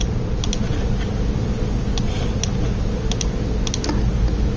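Computer mouse clicks, mostly in quick press-and-release pairs, half a dozen times over a faint steady low hum.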